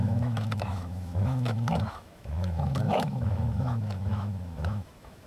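Groenendael Belgian Shepherd dogs growling low and continuously while tugging over a toy: tug-of-war play growls with an edge of resource guarding. The growls break off briefly about two seconds in and again near the end, with a few sharp clicks, the loudest just before three seconds in.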